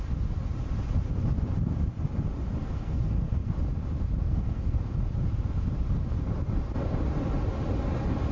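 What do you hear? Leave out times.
Wind buffeting the microphone with a heavy, steady low rumble.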